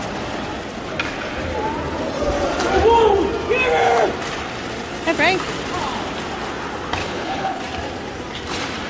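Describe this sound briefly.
Ice hockey game sounds from the stands: scattered shouts from people in the rink, with sharp knocks of sticks and puck against the ice and boards over a steady rink hubbub.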